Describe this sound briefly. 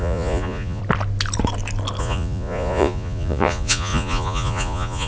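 Close-up eating sounds of a person working through a bowl of noodle soup: wet chewing, biting and crunching, with many small mouth clicks and slurps of noodles.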